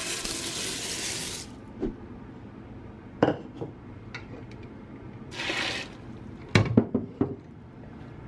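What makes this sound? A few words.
pouring seeds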